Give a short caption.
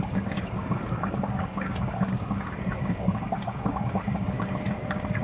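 Water running and splashing steadily into a small temple pond, with a constant patter of small drips and splashes.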